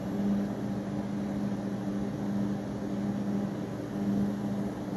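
Dell server's cooling fans running while it boots: a steady hiss with a low hum that swells and eases slightly.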